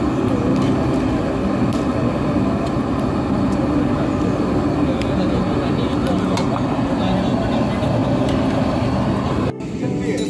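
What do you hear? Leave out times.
Steady roar of an LPG gas burner under a large steel cooking pot.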